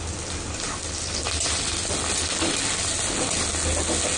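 Sliced onions and tomato pieces sizzling in hot oil in a metal kadai, with a metal spatula scraping and stirring them. The sizzle grows louder about one and a half seconds in, with a few sharp scrapes of the spatula on the pan.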